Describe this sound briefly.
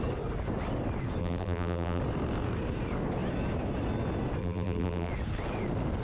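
Stark Varg electric motocross bike ridden at speed, heard from the rider's helmet camera: steady wind rumble on the microphone over the bike's running noise, with the electric motor's faint whine rising and falling in short glides as the throttle changes.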